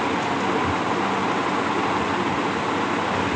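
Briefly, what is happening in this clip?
Steady, even background noise, a hiss and rumble with no distinct events.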